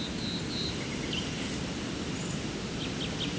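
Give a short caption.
Steady rushing of a river.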